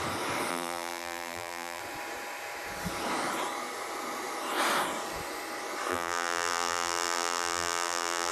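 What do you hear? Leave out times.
Hot air rework station blowing steadily on a phone circuit board to desolder and lift off a shorted capacitor.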